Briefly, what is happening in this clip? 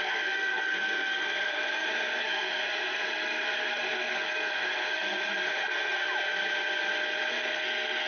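Motors of a DIY CNC lathe running an OD-turning G-code program without a workpiece.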